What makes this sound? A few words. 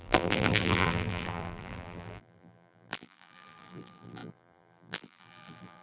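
rifle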